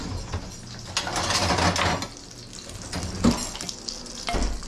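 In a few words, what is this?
frying garlic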